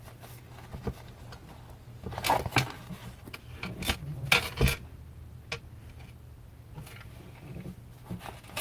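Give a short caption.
Paper pages and card of a handmade junk journal rustling and flapping as the book is handled and its pages are fanned, in several short bursts.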